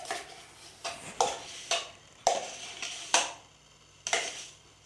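Metal spoon scraping crème fraîche out of a plastic tub and knocking against the plastic mixing bowl, in a string of short scrapes and taps about every half second, with a sharp click near the end.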